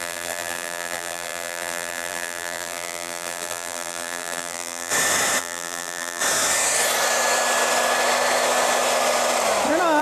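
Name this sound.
hair dryer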